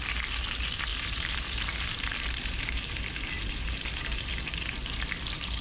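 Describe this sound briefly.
Chicken pieces frying in shortening in a cast iron skillet.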